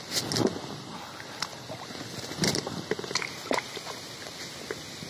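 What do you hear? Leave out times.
Balls of groundbait thrown by hand from a boat, landing in the water with short splashes, mixed with knocks of handling in the boat.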